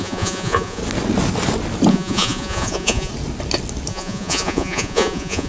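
Biting into a golden lavash pie and chewing it, with a string of short crackles and soft mouth clicks.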